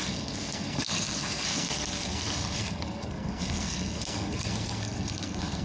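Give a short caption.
Plastic bubble wrap crinkling and rustling as it is handled and pulled open, with scattered sharp crackles.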